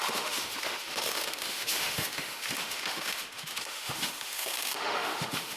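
Plastic bag and styrofoam packing crinkling and crackling as they are handled and pulled off a new table saw, a dense run of sharp crackles.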